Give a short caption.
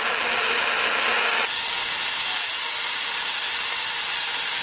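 MIG welding arc running continuously as weld is laid on the worn shoulder of a lathe clutch shaft to build it up for re-turning.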